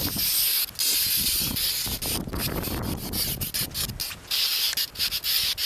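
Aerosol can of black spray paint hissing in repeated bursts with short breaks as a coat goes onto a plywood box, with a low rumble underneath.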